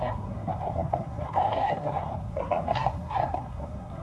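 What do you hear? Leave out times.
A flock of tundra swans calling, many high hooting calls overlapping in a continuous chorus.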